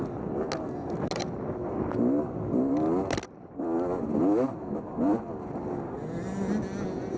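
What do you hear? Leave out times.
Dirt bike engine ridden hard off-road, its revs rising and falling constantly through throttle and gear changes. A few sharp knocks cut through.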